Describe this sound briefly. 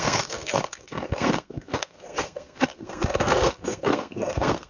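A person biting into and chewing a lump of white, powdery ice: a rapid, continuous run of crisp crunches.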